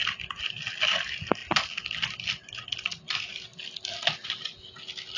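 Plastic courier mailer bag crinkling and tearing in irregular crackles as a metal fork is jabbed and pried through it to rip it open.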